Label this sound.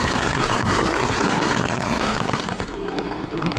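rain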